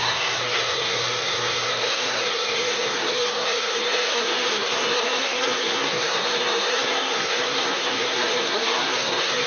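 A 2200 W pet dryer blower runs steadily, forcing a strong rush of air through its hose, with a steady motor whine.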